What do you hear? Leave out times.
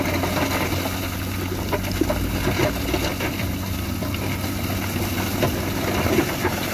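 Heavy diesel earthmoving machinery running steadily, with scattered knocks and clatter of tipped stone and rock.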